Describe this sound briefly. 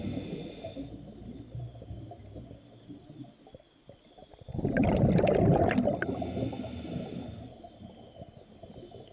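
Scuba diver's exhaled bubbles rushing out of the regulator, heard underwater.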